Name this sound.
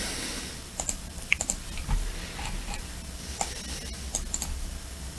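computer mouse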